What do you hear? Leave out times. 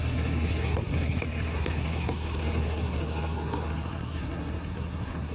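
Steady low hum of an idling engine.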